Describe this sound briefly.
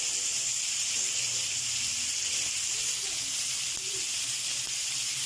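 Marinated pork belly sizzling steadily on a hot electric grill plate.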